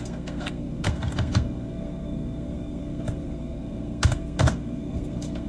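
Computer keyboard typing in short scattered runs of key taps, with two louder clicks a little past the middle, over a steady low hum.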